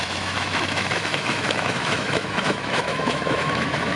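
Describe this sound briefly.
Jeep Wrangler engine running as the Jeep drives through a muddy puddle, with water sloshing.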